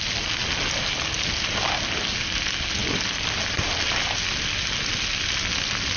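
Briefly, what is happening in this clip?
Food sizzling steadily in a cast-iron frying pan set on a burning log fire, with sharp crackles now and then.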